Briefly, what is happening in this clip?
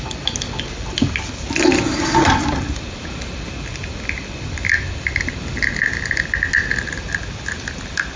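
Espresso dripping and trickling faintly from the portafilter of a Zacconi Riviera lever espresso machine into a small cup, with a few sharp clicks along the way.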